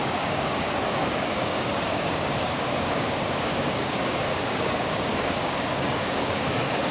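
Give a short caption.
Waterfall rushing steadily.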